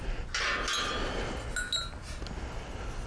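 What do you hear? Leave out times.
Galvanized steel bars of an IBC tote cage clinking and clanking as a cut section is handled and set back into place on the frame: a few separate metallic knocks, one ringing briefly.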